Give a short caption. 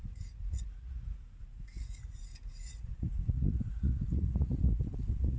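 Metal spoon stirring tea in an enamel mug.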